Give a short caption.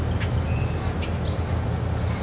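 Outdoor ambience of songbirds chirping here and there.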